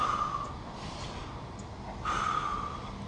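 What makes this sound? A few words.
breathing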